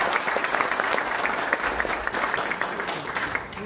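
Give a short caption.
Audience applauding, many hands clapping at once.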